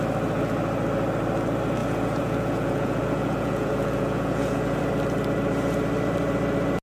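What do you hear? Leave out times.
Mitsubishi Lancer IX's 1.6-litre 4G18 inline-four on fast idle moments after a cold start in −34 °C frost.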